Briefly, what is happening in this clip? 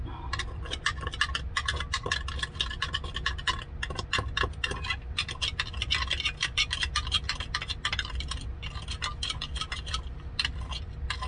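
Two loose glitters being mixed together in a container.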